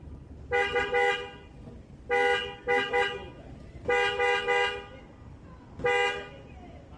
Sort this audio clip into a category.
Sound effects > Vehicles